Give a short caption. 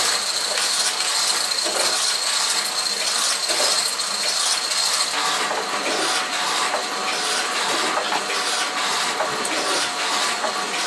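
Kinetic sculpture built from old machine parts running: a dense, rapid mechanical clicking and ratcheting of gears and linkages.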